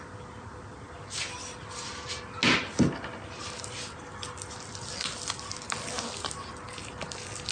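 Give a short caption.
Banana cake batter being mixed in a glass bowl: soft wet squishing, with sharp clinks of the utensil against the glass.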